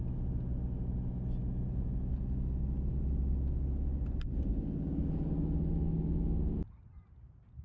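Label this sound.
van engine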